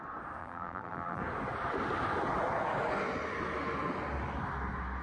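A road vehicle driving past. Its noise swells to a peak about two and a half seconds in and then fades away.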